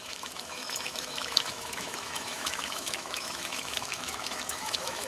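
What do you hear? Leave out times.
Curry bubbling in a large iron karahi over a wood fire: a steady watery burble.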